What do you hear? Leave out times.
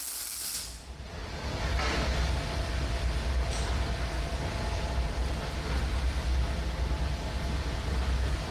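Electric arc welding on rebar.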